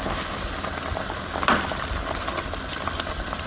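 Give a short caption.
Chicken adobo simmering in its sauce in a stainless steel pan, a steady bubbling sizzle, while a plastic spoon stirs the drumsticks and now and then knocks sharply against the pan's rim.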